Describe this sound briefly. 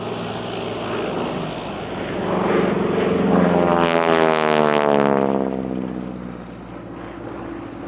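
North American SNJ-3 Texan's Pratt & Whitney R-1340 Wasp nine-cylinder radial engine and propeller flying aerobatics, swelling and dropping in pitch as the plane passes.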